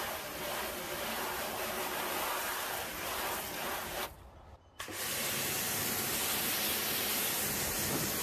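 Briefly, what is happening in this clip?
Pressure washer jet hissing as it rinses water over a car door panel. There are two bursts.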